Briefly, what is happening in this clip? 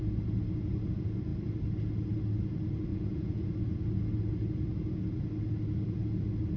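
Boeing 777-200ER jet engines and airflow heard from inside the economy cabin: a steady, loud rumble with a constant low drone.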